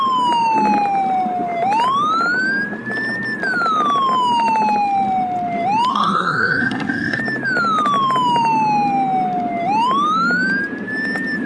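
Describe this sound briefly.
Ambulance siren in its wail mode, heard from inside the ambulance's cab.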